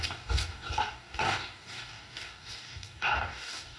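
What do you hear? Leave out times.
Egg beater stirring a dry flour mixture in a metal bowl: irregular scraping and rubbing strokes.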